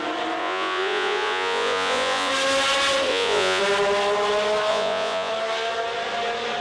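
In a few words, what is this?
race car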